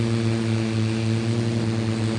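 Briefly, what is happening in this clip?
Multirotor drone's motors and propellers humming steadily, heard from the drone's own camera.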